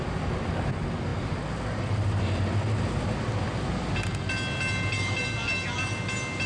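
A railroad grade-crossing warning bell starts ringing about three and a half seconds in, its several high tones sounding together, over a steady low rumble from the approaching train's diesel locomotives.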